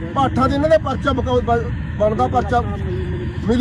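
A man speaking, with a steady low rumble underneath.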